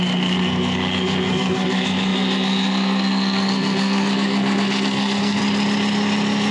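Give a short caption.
Pro stock pulling tractor's turbocharged diesel engine running hard under load, its note and a high whistle climbing slowly in pitch.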